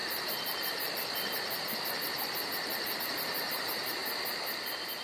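Crickets chirping in a steady, high, rhythmic trill of about six pulses a second, fading out near the end.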